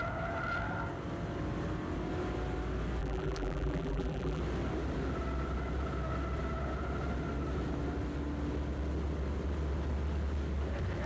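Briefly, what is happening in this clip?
Lincoln Mark VIII's V8 pulling hard at full throttle and high revs, heard from inside the cabin over road and wind noise.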